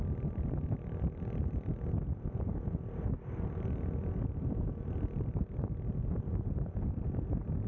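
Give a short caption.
Wind buffeting the microphone over the steady drone of a Honda CT125's air-cooled single-cylinder engine, cruising at a constant speed.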